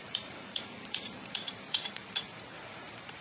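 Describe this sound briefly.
An eggshell tapped lightly against a steel axe head.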